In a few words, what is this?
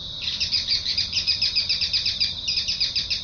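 insects and birds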